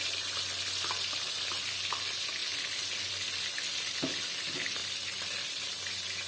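Blended garlic, shallots and green chilli frying in hot cooking oil in a wok, a steady sizzle with small spattering pops. A single light knock about four seconds in.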